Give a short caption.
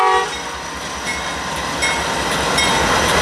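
Horn of Illinois Central 2700, a GE C44-9W freight locomotive, sounding a multi-note chord at a grade crossing.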